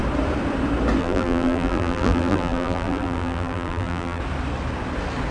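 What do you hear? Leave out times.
Car driving along a snow-covered highway: steady engine hum and tyre noise.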